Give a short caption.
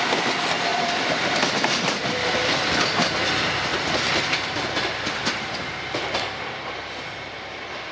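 Orange single-car Tsugaru Railway diesel railcar passing close by: engine running and wheels clacking over the rail joints.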